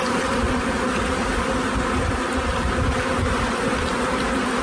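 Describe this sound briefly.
Honeybees buzzing around an open hive: a steady, even hum from the mass of bees, with now and then a single bee passing close, its buzz bending in pitch. A few faint clicks sound over it.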